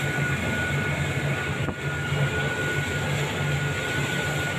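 Twin 300 hp outboard motors running at high speed, a steady pulsing drone under the rush of wind and water.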